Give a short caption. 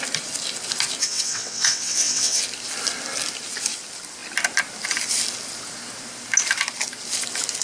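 Small screwdriver backing screws out of a camera body's bottom plate: scattered light clicks and ticks of the tip and screws against metal and plastic, with soft handling noise between them.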